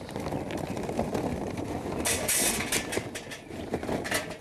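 Kingsford charcoal briquettes poured from a paper bag, clattering and rattling into a metal charcoal chimney starter, with a louder rush about halfway through.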